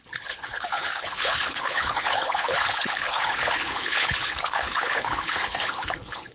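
Water splashing and trickling as hands scoop it from a shallow irrigation channel and splash it onto a face, in repeated irregular splashes.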